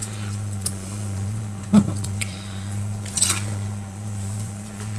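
Hands working a raw duck in a roasting tray of cut vegetables while pushing a cinnamon stick into its cavity: a soft thump about two seconds in and a brief crinkly rustle a little later, over a steady low hum.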